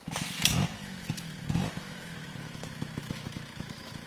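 A small engine, like a motorbike's, starts up suddenly just after the start and runs with uneven surges in revs, twice rising and falling.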